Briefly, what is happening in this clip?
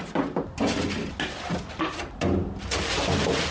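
Clear plastic wrap crinkling and rustling as it is pulled off a new tool chest, among a run of sharp knocks and taps from handling the chest and its cardboard and foam packing.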